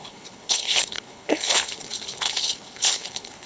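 Footsteps crunching on dry fallen leaves and gravel at a walking pace, about five steps.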